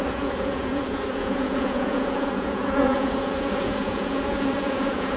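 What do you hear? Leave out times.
A swarm of agitated honeybees buzzing around an open hive, a steady many-voiced hum.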